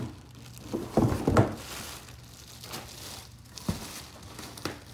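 Packaging being handled in an opened shipping box: plastic wrap and paper crinkling and rustling, with a handful of sharp knocks.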